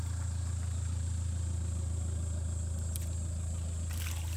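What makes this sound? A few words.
insects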